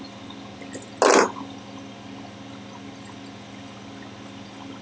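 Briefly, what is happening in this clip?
Hands working wires and contactor terminals: scattered small clicks and taps.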